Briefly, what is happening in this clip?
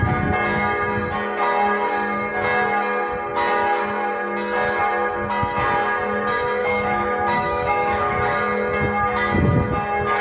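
Four church bells ringing together in a partial peal, their strokes overlapping in a continuous, steady ringing.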